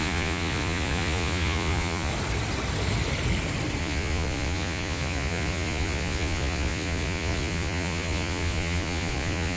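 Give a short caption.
Water from a tiered stone fountain and its spray jets splashing steadily into the basin.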